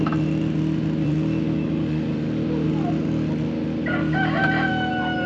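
A rooster crowing once, a long call of about two seconds starting about three and a half seconds in, over a steady low hum.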